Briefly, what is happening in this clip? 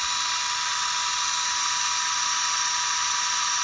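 Black & Decker CD231 9.6 V cordless drill running free with no load: its small motor and gearbox give a steady high whine that starts suddenly and holds at an even pitch.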